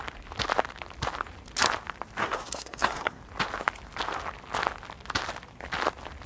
Footstep gravel sneakers
Clean loopable walk on gravel, with a few blades of grass. Shoes: man sneakers.
foot, walking, crunch, foley